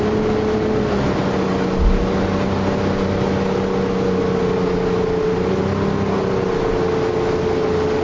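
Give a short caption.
A motorboat's outboard engine running steadily, its pitch shifting slightly a couple of times.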